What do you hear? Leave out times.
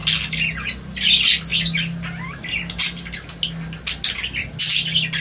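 Small pet parrots chirping and squawking: a rapid, continual string of short, high calls.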